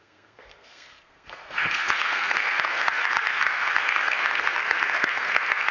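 An audience applauding: after a quiet moment, clapping breaks out about one and a half seconds in, many hands together, steady until it cuts off suddenly.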